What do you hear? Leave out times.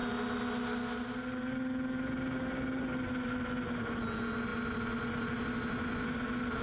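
TBS Discovery quadcopter's brushless motors and propellers whining in flight, heard through the onboard camera, the pitch wandering with throttle.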